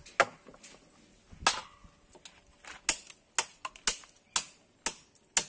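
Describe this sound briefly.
Kitchen knife chopping king crab pieces on a wooden chopping block.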